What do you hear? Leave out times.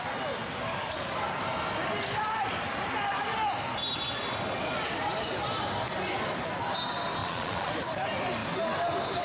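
Live youth basketball game on a hardwood gym court: a ball bouncing on the floor, sneakers squeaking in short chirps, and the voices of players and spectators, all echoing in a large hall.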